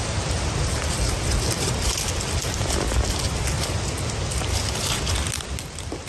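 Dry leaf litter and twigs crackling and rustling on a forest floor under a steady low rumble, with two sharp clicks close together near the end.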